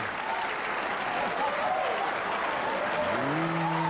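Studio audience applauding and cheering, with scattered whoops. Near the end a man's voice holds a long "ooh" over the applause.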